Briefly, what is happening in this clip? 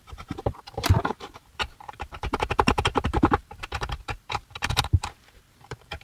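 Toothbrush bristles scrubbing the metal base plate and terminals of an electric kettle's heating element in quick, irregular strokes, with sharp clicks and knocks as the parts and spade connectors are handled. The scrubbing comes in several stretches with short pauses between them.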